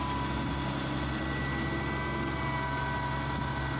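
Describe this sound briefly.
Caterpillar 3126 inline-six diesel engine of a Freightliner FL80 truck running steadily, with a steady whine above the engine note.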